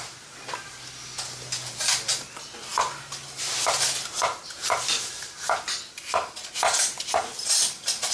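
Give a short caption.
Cleaver chopping bottle gourd on a wooden cutting board.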